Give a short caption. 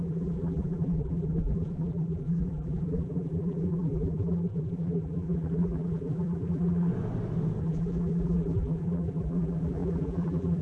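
Steady low tyre and road rumble inside the cabin of a moving Tesla Model 3. The car is electric, so there is no engine sound, only the tyres on the road.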